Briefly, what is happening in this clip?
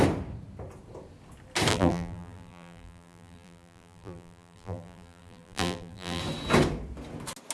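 Scattered knocks, clicks and metallic rattles of tools and screws as the floor access panel over the transmission is worked loose in a 1949 Chevrolet 3100 pickup's cab.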